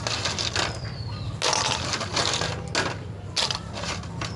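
Boiled freshwater snail shells clattering against a stainless-steel bowl and each other as they are handled by hand, in several short rattling bursts and sharp clicks.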